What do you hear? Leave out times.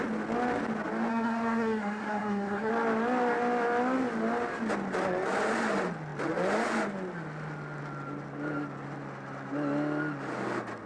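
Volkswagen Beetle race car's air-cooled flat-four engine at racing revs, heard from inside the cabin, its pitch rising and falling as the driver works the throttle and gears.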